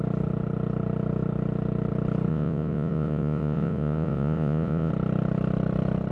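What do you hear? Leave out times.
Yamaha SR400's air-cooled single-cylinder engine running steadily under way through a Goods tapered cone slip-on muffler.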